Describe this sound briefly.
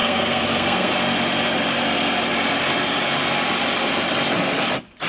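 Handheld cordless power tool running steadily on a sheet of OSB in three long runs.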